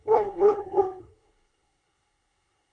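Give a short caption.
A dog barking: a single bark.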